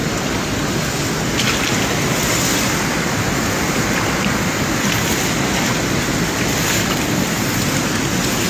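Wind buffeting the phone's microphone, a steady rushing noise, with a few faint clicks and rustles as grass is pushed aside by hand.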